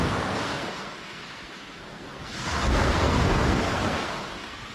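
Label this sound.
waves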